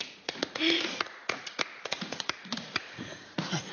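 A quick, irregular run of sharp taps and clicks close to the microphone, with a couple of brief voice sounds, about a second in and near three seconds.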